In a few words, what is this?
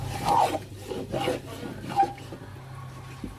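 spoon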